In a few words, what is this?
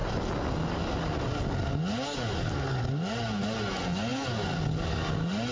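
snowmobile engine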